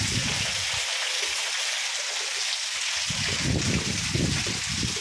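Torrential rain pouring down onto concrete and roofs, a steady dense hiss, with a low rumble that comes and goes and drops away for a couple of seconds in the middle.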